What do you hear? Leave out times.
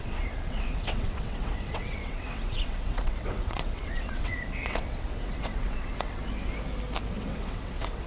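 A lamb grazing close by, tearing and chewing grass in a scatter of short sharp clicks.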